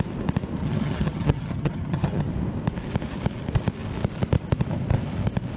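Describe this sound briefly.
Fireworks display: aerial shells bursting in quick succession with crackle, a dense, unbroken run of sharp bangs.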